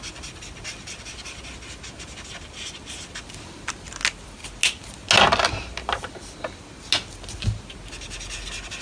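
Ohuhu alcohol marker stroking on card as colour is blended, a faint steady scratching. About four seconds in come a few sharp clicks, then the loudest sound, a brief rustle as the sheet of card is shifted, another click and a soft thud, before the faint marker strokes resume near the end.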